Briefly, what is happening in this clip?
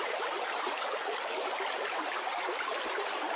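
Mountain stream rushing over rocks in small white-water rapids: a steady, even rush of water with many small splashes in it.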